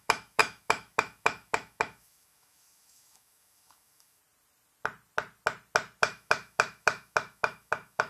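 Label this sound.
leather maul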